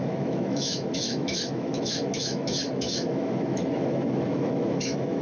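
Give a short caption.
Steel wire brush scrubbing scale off glowing-hot steel on an anvil.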